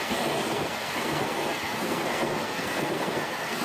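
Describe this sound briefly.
EF210 electric locomotive and its container wagons passing close by: a loud, steady rumble of steel wheels on rail with a rhythmic clickety-clack.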